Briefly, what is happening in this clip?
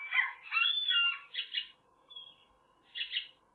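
Sparrows chirping.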